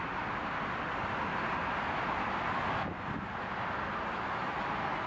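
Steady rush of road traffic noise from passing cars, with a brief lull about three seconds in.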